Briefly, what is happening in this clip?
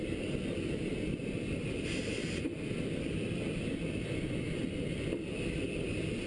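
Cab noise of LNER K4 No. 61994, a three-cylinder 2-6-0 steam locomotive, working uphill: a loud, steady rumble of exhaust and running gear.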